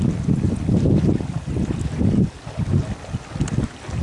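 Wind buffeting the camera microphone, an uneven low rumble that surges and dips in gusts.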